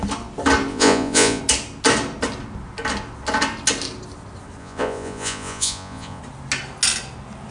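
Bandsaw's lower wheel cover being unlatched and swung open by hand: a series of sharp clicks and knocks as the latch knob and the cover's metal parts are handled.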